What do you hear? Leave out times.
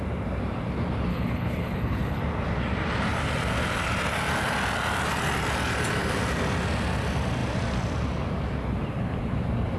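A steady, low engine rumble.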